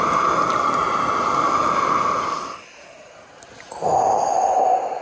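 Fish frying in a pot of bubbling oil on a Jetboil camp stove: a steady sizzling hiss that stops abruptly a little past halfway. About a second later comes a short breathy rush of air lasting about a second.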